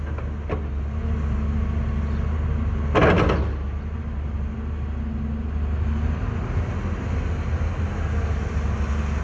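Caterpillar hydraulic excavator's diesel engine running steadily with a low drone. About three seconds in, a short loud crunch as the bucket works the heap of earth.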